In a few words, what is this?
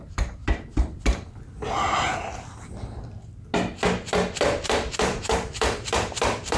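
hammer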